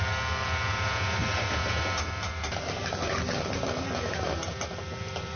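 Steady mechanical hum and hiss of a commercial kitchen's burners and machinery, with light metallic clicks and scrapes from about one and a half seconds in as a ladle stirs curry in a metal pan.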